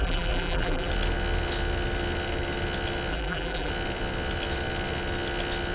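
A few faint computer-mouse clicks over a steady low electrical hum in a small room.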